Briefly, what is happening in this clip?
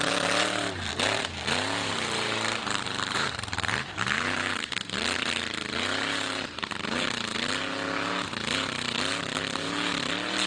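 Mega trucks' engines revving hard, the pitch climbing and dropping again and again as one truck after another throttles up and lets off, with stretches of sharp crackling.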